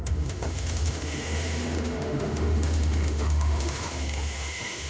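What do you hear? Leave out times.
Bicycle drivetrain turning on a workstand: the chain runs over a 10-speed cassette and through an Ltwoo A7 rear derailleur as the rear wheel spins, with a low hum.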